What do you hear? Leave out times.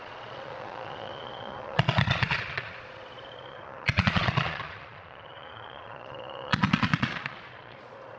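Consumer fireworks going off in a finale sequence of single shots: a string of sharp bursts, each a rapid run of crackling pops.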